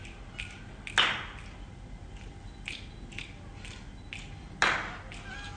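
Scattered finger snaps from several people in an audience, a few per second at an uneven rhythm, with two louder snaps about a second in and about four and a half seconds in that ring on in the hall.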